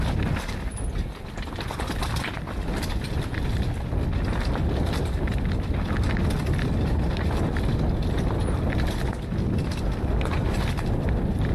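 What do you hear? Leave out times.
Mountain bike riding fast down a rough, stony dirt trail: tyres rolling over gravel and rocks, with a constant stream of rattles and knocks from the bike, under wind buffeting the camera microphone.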